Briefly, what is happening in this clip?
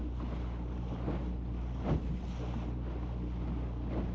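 A motorboat's engine hums steadily at cruising speed under rushing water, as the hull cuts through choppy waves with occasional sharp splashes. Wind buffets the microphone.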